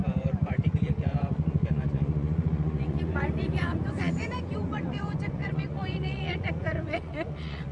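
An engine idling close by with a fast, even pulse, loudest in the first few seconds and dying away near the end, with voices over it.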